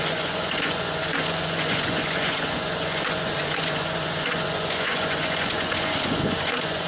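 Sharp irregular clacks, roughly one a second, as a sewer inspection camera's push-rod cable is fed into a drain pipe, over a steady low hum.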